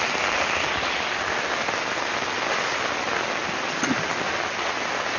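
Steady rain pattering on the fabric roof of a mosquito-net camping shelter, heard from inside the shelter.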